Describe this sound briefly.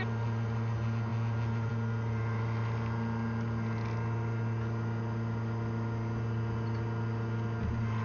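JCB telehandler's diesel engine running steadily, heard from inside the cab.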